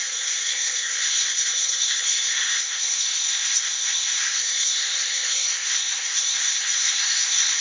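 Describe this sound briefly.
Dremel rotary tool running at high speed with a grinding stone bit: a steady motor whine over the rasp of the stone grinding along the cut edge of a metal spoon.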